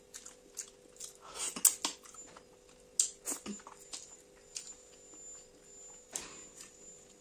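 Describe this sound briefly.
Close-miked eating sounds of rice and curry eaten by hand: soft wet chewing and mouth clicks.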